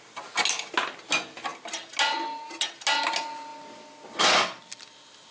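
Light clicks and metallic rattles of a small engine's carburettor throttle lever and linkage being worked by hand, with a thin squeak in the middle and a short rushing noise near the end.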